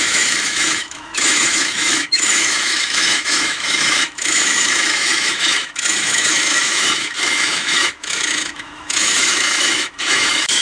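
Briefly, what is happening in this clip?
A hand-held turning tool cutting a spinning old pine blank on a wood lathe: a rough scraping hiss that breaks off briefly many times as the tool lifts from the wood, over a steady hum from the lathe.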